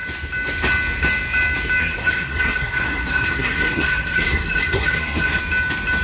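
Freight train of tank cars passing fast over a grade crossing: a steady low rumble with scattered wheel clicks over the rail joints. The crossing's mechanical bell rings steadily over it.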